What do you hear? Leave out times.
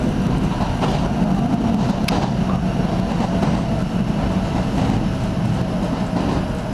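Electric commuter train on the Meitetsu Komaki Line, heard inside the passenger car.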